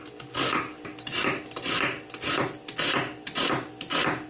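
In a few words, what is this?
knife chopping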